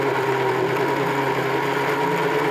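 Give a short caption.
Electric mixer grinder (mixie) running steadily at full speed, its motor spinning the blades in a steel jar of chopped bananas and sugar.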